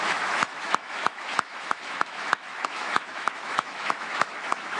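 Audience applauding, a dense patter of many hands, with one nearby clapper's sharp claps standing out at about three a second.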